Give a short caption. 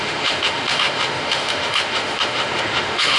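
Foam board crackling and scratching in the hands as the cut scallop pieces along its edge are worked loose.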